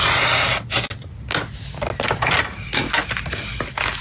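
Paper trimmer blade sliding down its track through card stock, a short scraping hiss that fades within the first second. Then a sharp click and light taps and rustles as the cut paper is handled on the trimmer.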